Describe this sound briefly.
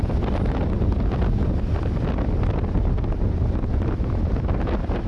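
Wind buffeting the microphone of a camera on a moving vehicle, a steady heavy low rumble.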